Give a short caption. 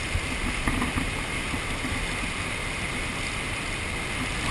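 Steady, faint rush of river water flowing over stones, with scattered small clicks and knocks now and then.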